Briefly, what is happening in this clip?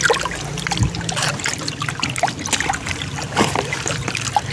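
Shallow pond water splashing and dripping as fish are netted and scooped out with a hand scoop net, with many short, irregular splashes and drips.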